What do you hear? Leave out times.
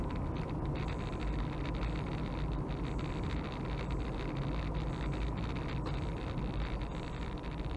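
Car driving on a sealed road, heard from inside the cabin.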